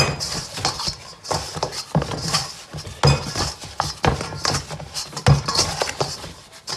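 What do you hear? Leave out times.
A stainless steel mixing bowl clanking and scraping as a plastic dough scraper pushes and smears sticky, soft yeast dough around its sides: a run of irregular rubbing strokes and small knocks.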